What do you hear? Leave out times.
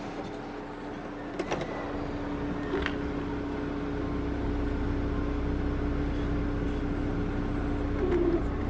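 A steady mechanical hum throughout.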